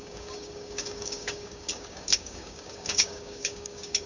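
Cabin noise of an airliner on its landing roll: a steady rumble with an even hum, broken by irregular sharp rattles and clicks of cabin fittings as the plane runs along the runway.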